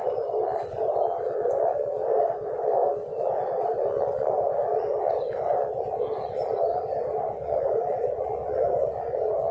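Unexplained continuous noise said to come from the ground, heard as a steady mid-pitched rushing drone with a slightly wavering texture. Its cause is unknown, and villagers have made differing guesses about it.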